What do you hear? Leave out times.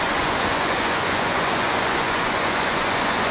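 Tall waterfall pouring down a rock face onto boulders.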